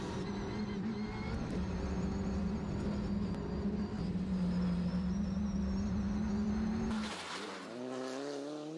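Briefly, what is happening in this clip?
Abarth 124 Rally car's turbocharged four-cylinder engine driven hard on a rally stage, its pitch climbing and dropping again and again through quick gear changes.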